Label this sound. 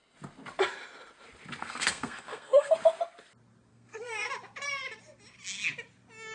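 laughter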